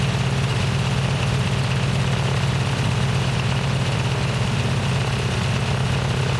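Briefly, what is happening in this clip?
Cessna 195's Jacobs radial engine idling steadily on the ground, back running after 26 years in storage.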